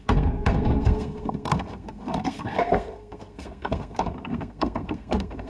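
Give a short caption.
Plastic case of a small portable CRT television being forced apart by hand: a run of clicks, knocks and creaks as the case halves are pulled against a hidden clip.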